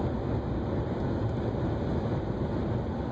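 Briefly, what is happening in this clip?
Steady road noise of a car driving along a multi-lane boulevard, heard inside the cabin: a continuous low rumble of tyres and engine.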